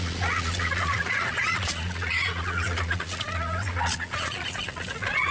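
A flock of laying hens clucking and calling throughout, a string of short overlapping clucks. Scattered sharp scrapes and crunches come from a garden fork turning the compost the hens are scratching in.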